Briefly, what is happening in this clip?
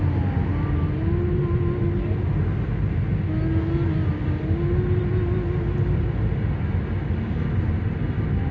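Steady low rumble of a car's engine and tyres heard from inside the cabin while driving.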